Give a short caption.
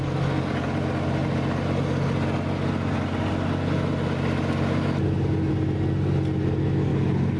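SAME Laser 110 tractor's diesel engine running steadily at an even pace.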